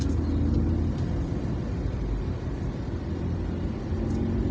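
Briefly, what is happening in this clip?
Steady low rumble of engines and tyres in slow, heavy road traffic, with a cargo truck close by.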